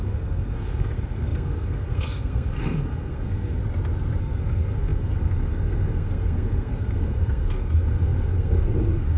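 A steady low rumble with a few faint clicks, about two and three seconds in.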